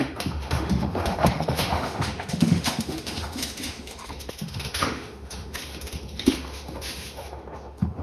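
Kittens scampering across a hardwood floor and rug: an irregular patter of small paws and claws, with a few louder knocks.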